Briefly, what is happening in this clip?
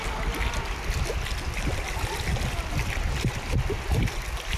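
Wind buffeting the microphone in uneven low gusts, over small waves lapping against the dam's concrete embankment.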